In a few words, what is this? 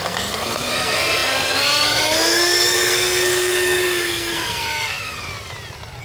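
ducted fan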